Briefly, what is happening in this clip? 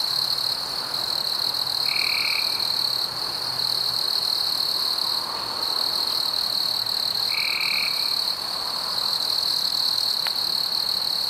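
A steady high-pitched chorus of calling frogs.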